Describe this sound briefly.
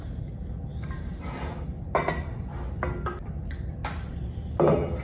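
A metal spoon scraping and clinking against a stainless steel bowl while eating.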